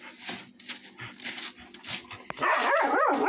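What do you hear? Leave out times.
Several dogs barking and yelping excitedly at feeding time, in repeated bursts with short pauses between them.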